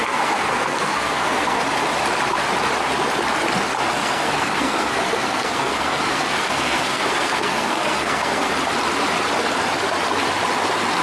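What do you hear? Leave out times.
Shallow stream rushing and splashing over rocks.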